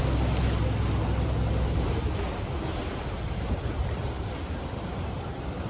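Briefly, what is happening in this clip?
A river boat's engine drones under the rush of water along the hull, with wind buffeting the microphone.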